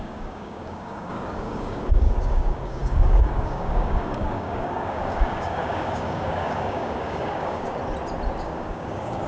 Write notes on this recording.
Birds singing and cars passing in a secluded area behind some trees, near the beach. Zoom H4n